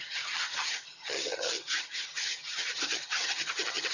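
Paper towel rustling and rubbing in many quick, irregular strokes as it wipes oil and metal shavings off a freshly hobbed bolt, faster in the second half.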